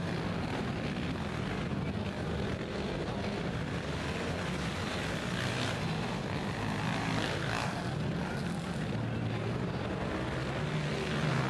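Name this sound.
ATV engine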